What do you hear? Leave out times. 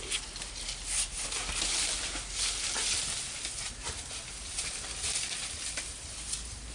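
Footsteps crunching on a dry, stony dirt path strewn with dead leaves, coming as irregular crackles and scuffs.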